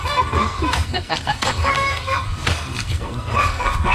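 Machete chopping green coconuts: three sharp chops within the first three seconds. Poultry clucking and calling in the background.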